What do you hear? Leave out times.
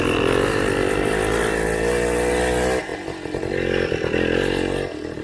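Off-road motorcycle engines running under throttle, their pitch rising and falling as the riders open and close the throttle.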